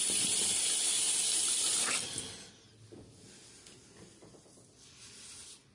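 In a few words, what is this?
water tap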